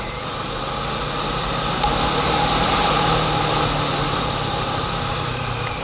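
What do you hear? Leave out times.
A motor engine running, its low pitch slowly drifting down and up.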